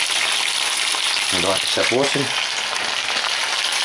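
Pieces of burbot frying in hot oil in a frying pan: a steady sizzle and crackle. A brief low vocal hum comes a little before halfway.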